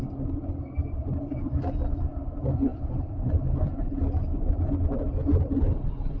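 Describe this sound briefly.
Tram running along the track, heard from on board: a steady low rumble with scattered clicks from the wheels on the rails, and a few brief high squeaks.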